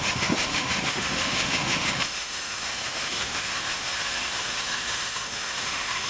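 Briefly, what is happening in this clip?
Home-built vertical band saw running and ripping johar timber planks lengthwise, its machine noise steady throughout. The sound swells into fuller, louder stretches several times as the boards are fed through.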